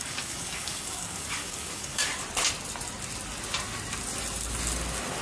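Egg and bread frying on a flat-top steel griddle, a steady sizzling hiss, with two sharp clicks of the metal spatula against the griddle about two seconds in. A low rumble builds near the end.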